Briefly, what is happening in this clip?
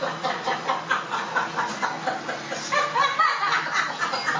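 Two women laughing hard, a long run of quick repeated laughs.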